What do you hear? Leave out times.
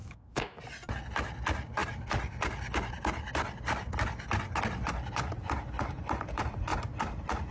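Kitchen knife slicing bell peppers into strips on a cutting board.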